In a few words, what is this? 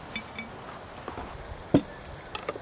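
glass jar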